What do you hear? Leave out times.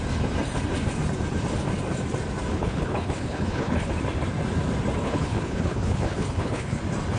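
Freight train's wagons rolling past at speed: continuous loud wheel-on-rail noise with a clickety-clack rhythm and a faint steady whine above it.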